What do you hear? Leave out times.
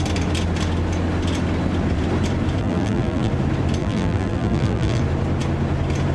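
The Cummins ISC inline-six diesel of a 2002 Blue Bird CS transit bus running under way, heard from inside the cabin: a steady low engine drone whose pitch changes a few times, with frequent rattles and clicks from the bus body.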